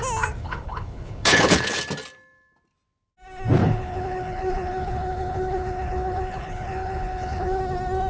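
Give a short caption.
Small quadcopter drone's propellers buzzing with a steady high hum.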